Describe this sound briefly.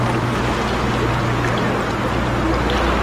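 A boat's engine running with a steady low hum, under an even rushing noise of water and air.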